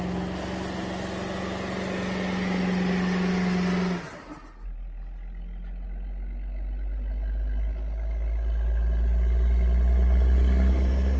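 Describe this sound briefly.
Diesel pickup engines in three short clips.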